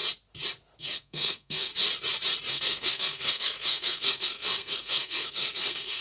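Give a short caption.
Brass wire brush scrubbing the painted steel shell of an M40 helmet, wearing through the fresh paint to age it. A few separate strokes.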